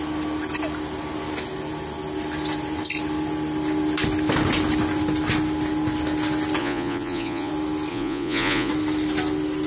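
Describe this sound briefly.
Rainforest ambience: a steady high insect drone and a low steady hum, with scattered short high chirps.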